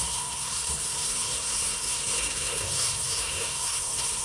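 Electric lint remover (fabric shaver) running steadily on its third, highest speed setting, its spinning blades shaving pills off the ribbed hem of a knit cardigan: an even motor hum with a thin steady tone and a rasping hiss of cut fuzz.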